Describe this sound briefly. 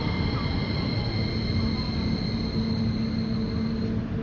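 Dubai Metro electric train pulling into the station and braking to a stop, its drive whine falling in pitch, over a steady rumble and hum.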